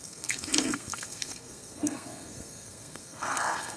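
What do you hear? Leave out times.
A few short, faint slurps of water drunk from a cupped hand at a pipe tap.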